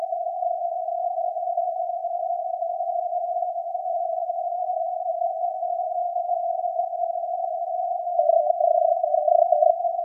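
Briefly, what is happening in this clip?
Receiver audio from a SunSDR2 DX HF transceiver tuned to the 20-metre CW band, heard through a narrow CW filter: a steady hiss of band noise confined to a narrow pitch around 700 Hz, with no distinct Morse keying standing out.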